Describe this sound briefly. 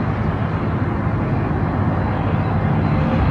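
Twin-engine jet airliner approaching low overhead, its engines a steady rumble with a faint high whine, slowly growing louder.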